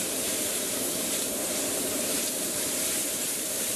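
Vegetables sizzling over high heat in a Lodge 14-inch cast iron wok as they are stir-fried with a silicone spatula, a steady hiss.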